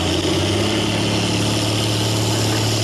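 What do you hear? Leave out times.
John Deere farm tractor engine running hard under load as it pulls a weight-transfer sled.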